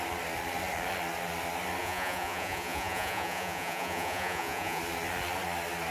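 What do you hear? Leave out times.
Two motorcycles circling the vertical wooden wall of a wall-of-death drum, their engines running hard at steady high revs in one continuous, loud drone that wavers slightly in pitch.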